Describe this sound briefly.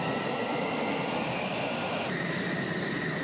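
F-16 fighter jet engines running on the ground: a steady jet roar with a high whine.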